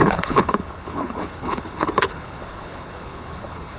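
A brief snatch of a man's voice at the start, mixed with clicks and rustling from handling in dry fallen leaves. A couple more sharp clicks and rustles come about two seconds in, then only a faint steady outdoor background.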